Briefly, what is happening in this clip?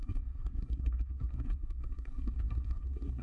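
Steady low rumble and rattle from a camera mounted on a fixed-gear bicycle as it rolls over stone-mosaic pavement, with many sharp clicks and knocks from the bumps.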